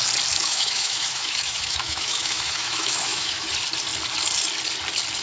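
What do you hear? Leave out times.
Kitchen tap running in a steady stream onto Thai sweet basil leaves in a plastic colander, splashing into a stainless steel sink while hands turn the leaves over to rinse them.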